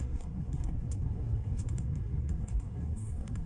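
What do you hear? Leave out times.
Bus engine and road noise heard from inside a moving bus's cabin: a steady low rumble with light rattling.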